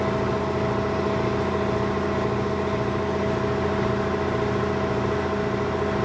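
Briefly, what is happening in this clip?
Steady mechanical hum of a machine running, with several constant tones and an even level throughout.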